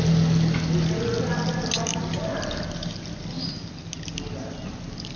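Seasoned tamarind and palm-sugar broth poured from a metal pot onto shredded mango in a plastic tub: a steady splashing pour that grows quieter as it goes. There are a couple of sharp clicks about two seconds in.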